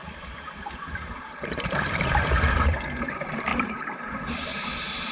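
Underwater breathing through a scuba regulator: a gurgling rush of exhaled bubbles about one and a half seconds in, then a hiss of air near the end.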